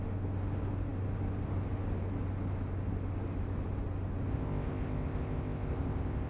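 Honda CBF600's inline-four engine running at a steady pitch while the motorcycle cruises at constant speed, with a haze of riding noise around it.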